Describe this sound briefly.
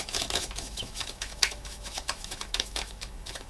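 A deck of tarot cards being shuffled and handled.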